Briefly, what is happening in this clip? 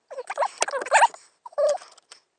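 Hand-tool work on a metal mounting plate: quick runs of clicks and scrapes from a wrench on a bolt and the steel plate shifting against the floor mat.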